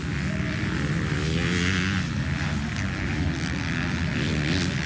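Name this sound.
motocross bike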